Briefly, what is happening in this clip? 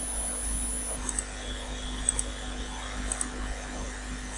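Computer mouse clicking.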